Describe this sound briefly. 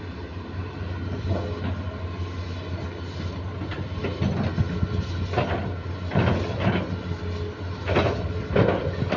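Hitachi hydraulic excavator's diesel engine running steadily under working load, with irregular clanks and scraping as the bucket digs and dumps soil.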